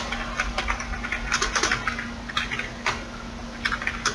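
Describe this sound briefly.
Typing on a computer keyboard: quick, irregular keystrokes.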